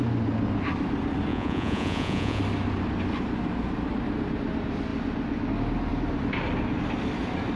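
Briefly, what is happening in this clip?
Diesel engine of a JCB backhoe loader running steadily, with a few brief noisy scrapes as the front bucket works loose gravel and rubble.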